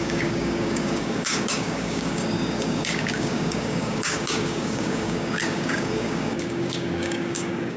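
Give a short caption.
Kitchen prep sounds over a steady hum.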